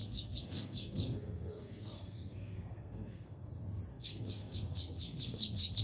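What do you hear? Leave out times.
Caged songbirds, a Belgian canary and a sibite, singing against each other in a contest.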